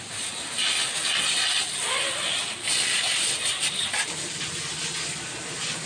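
High-pressure water jet from a power-wash gun hissing as it sprays the mud-caked underside of a tipper lorry's raised steel body. The spray turns louder for a moment about two and a half seconds in, and a low steady hum joins near the end.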